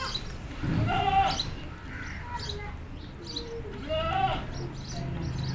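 Indian ringneck parrot giving a few short, nasal calls, the clearest about half a second in and again about three and a half seconds in.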